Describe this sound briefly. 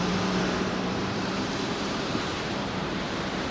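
Street traffic noise.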